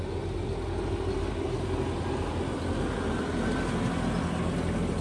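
A large motor vehicle's engine running close by: a steady, loud low hum over traffic noise.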